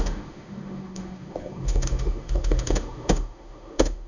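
Computer keyboard keystrokes: a quick cluster of taps at the start, then single taps spaced roughly a second apart.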